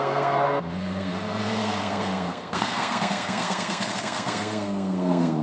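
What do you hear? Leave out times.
Peugeot 208 Rally4 rally car's three-cylinder turbo engine at high revs. The engine note drops and climbs again several times as the car lifts off and accelerates hard, in several separate passes.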